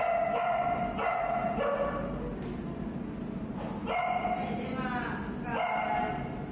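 Dogs, among them an Alaskan malamute, giving a string of about seven high-pitched barks and yelps in quick groups, several of them falling in pitch.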